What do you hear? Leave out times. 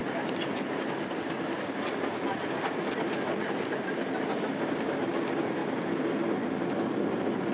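Inside the cabin of a Boeing 767-300 rolling out on the runway after landing: a steady rumble of the engines and the wheels on the runway.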